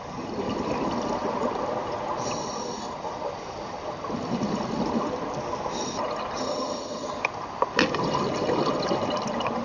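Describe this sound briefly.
Scuba diver breathing through a regulator underwater.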